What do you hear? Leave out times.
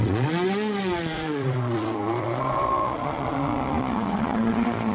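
Peugeot 207 S2000 rally car's 2.0-litre naturally aspirated four-cylinder engine idling.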